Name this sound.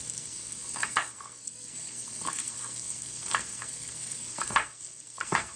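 knife chopping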